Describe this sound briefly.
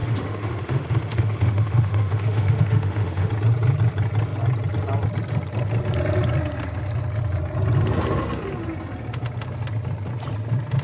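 A fishing boat's engine running steadily with a low, even throb, and a few light knocks on deck.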